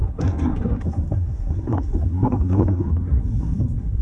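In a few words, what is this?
wind noise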